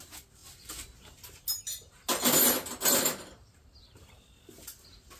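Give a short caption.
Intermittent clinks and clatter of metal hand tools being handled.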